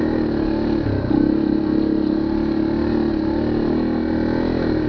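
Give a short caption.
Yamaha dual-sport motorcycle's single-cylinder four-stroke engine running at steady revs as the bike rides along the trail.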